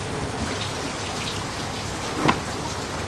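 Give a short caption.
Steady rain pattering on the barn roof.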